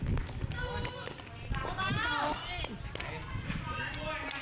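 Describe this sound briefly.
Sharp taps of a shuttlecock being kicked back and forth in a rally, mixed with quick footsteps on the court. Players shout out a couple of times mid-way.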